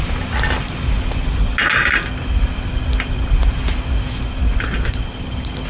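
A steel frying pan set down on a portable butane stove's metal pot supports, with a short clatter about one and a half seconds in, then a few light clicks and knocks as it is settled.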